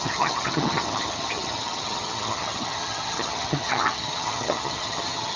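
Steady sizzle of onion, ginger and tomato sautéing in hot oil in a pan, with a few light knocks and handling sounds on top.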